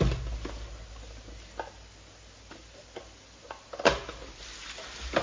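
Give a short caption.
Trading card packs of 2020 Panini Stars and Stripes baseball being torn open and their wrappers crinkled, with cards and cardboard boxes handled in between. A string of sharp clicks and taps, with several longer stretches of crinkling.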